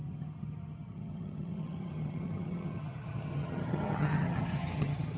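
A motor vehicle's engine passing by. It grows steadily louder to a peak about four and a half seconds in, the pitch falls as it goes past, and then it fades, with a few sharp clicks near the end.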